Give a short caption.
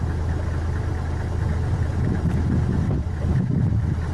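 A vehicle engine idling with a steady low hum, with irregular low rumbles on the microphone.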